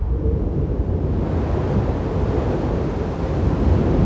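Steady rushing wind with a low rumble beneath it.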